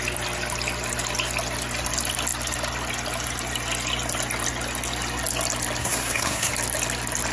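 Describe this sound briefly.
Aquarium water trickling and splashing steadily, with many small crackling drips, over a steady low hum.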